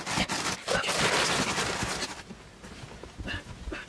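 Crinkling rustle of 10-inch flexible air ducting being opened up and stretched out by hand. The rustle is loudest for the first two seconds or so, then dies down to a few scattered light knocks and rustles.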